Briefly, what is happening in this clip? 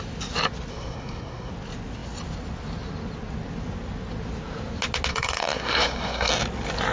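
Hands handling a wooden spoon and picking at a steel BB lodged in the split wood: a few faint scrapes and knocks.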